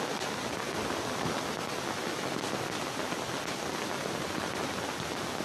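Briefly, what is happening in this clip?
Pyrotechnic waterfall, two 4.5 m curtains of falling sparks, burning with a steady hiss dotted with sharp, irregular crackles and pops.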